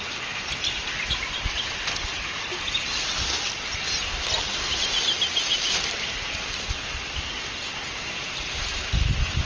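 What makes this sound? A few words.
bird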